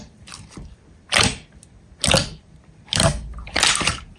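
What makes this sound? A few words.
slime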